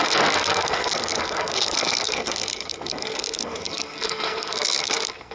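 Wind rushing over the camera microphone and a Cube LTD Race mountain bike rattling over grass and dirt, with a couple of sharp knocks from bumps. The noise fades as the bike slows and drops away about five seconds in.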